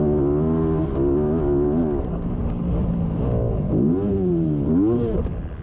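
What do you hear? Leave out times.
Motocross dirt bike engine revving up and down under riding.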